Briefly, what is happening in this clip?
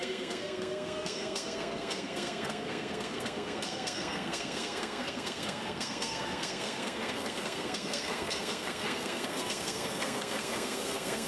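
JR West 283 series limited express train pulling into the platform and slowing to a stop.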